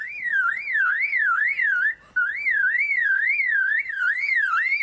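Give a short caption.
Superb lyrebird mimicking a car alarm.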